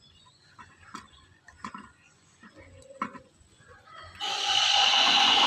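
A few faint clicks, then about two-thirds of the way in an AMR 500 supercharger aerator blower, belt-driven by a 1 HP three-phase induction motor on an inverter, starts up and runs steadily at slow speed. It gives a steady whine over a rushing air noise.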